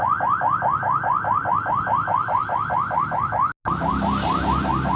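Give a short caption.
Vehicle siren in a fast yelp.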